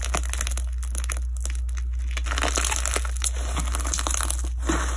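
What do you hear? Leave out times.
Jelly slime with melamine-sponge peach-flesh pieces being squeezed and kneaded by hand, giving wet crackling and crunching in repeated bursts with short pauses between squeezes. A steady low hum runs underneath.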